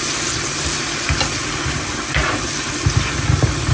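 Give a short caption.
Food frying in a pan with a steady sizzle while it is stirred, a spoon scraping and knocking against the pan now and then.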